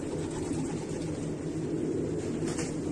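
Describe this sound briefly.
Many domestic fancy pigeons cooing together in a crowded loft, a steady overlapping murmur over a low hum.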